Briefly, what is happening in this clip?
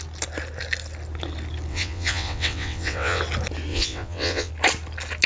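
Close-miked wet chewing and mouth clicks of a person eating garri fufu with slimy ogbono soup by hand, in a rapid, irregular run. A steady low hum sits underneath.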